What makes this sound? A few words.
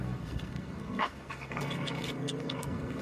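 dog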